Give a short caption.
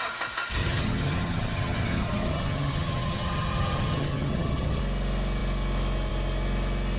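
Mitsubishi Lancer Evolution IX's turbocharged 4G63 inline-four being started with the bonnet open.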